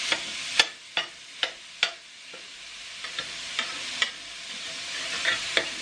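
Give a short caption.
Ground beef sizzling in a very hot stainless steel skillet while a slotted metal spatula breaks it up. The spatula scrapes the meat and knocks sharply against the pan a dozen or so times, at irregular intervals.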